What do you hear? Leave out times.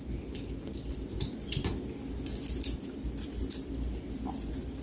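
A knife cutting through a green onion held in the hand, with a crisp snip at each slice.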